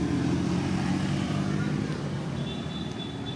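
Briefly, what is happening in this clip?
An engine running steadily, with people's voices mixed in.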